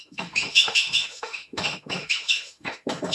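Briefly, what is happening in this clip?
Whiteboard marker squeaking and tapping as words are written on a whiteboard: a quick, irregular run of short high squeaks with light taps between strokes.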